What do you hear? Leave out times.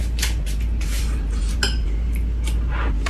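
Metal spoon and chopsticks clicking and clinking against ceramic bowls while eating.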